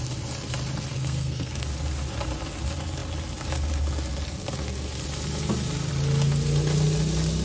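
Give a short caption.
Ribeye steaks sizzling as they sear on the grate of a very hot charcoal grill.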